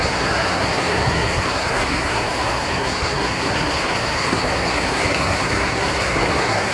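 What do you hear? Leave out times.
Steady outdoor garden ambience: an even low hiss with a faint, continuous high insect trill.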